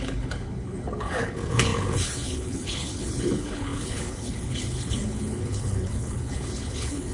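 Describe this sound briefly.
Handheld sink sprayer rinsing bare feet over a washbasin.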